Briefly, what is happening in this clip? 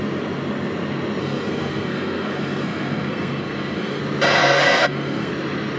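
Terex TS-14B twin-engine scraper's two-stroke Detroit Diesel 4-71 engines running hard as it passes close by.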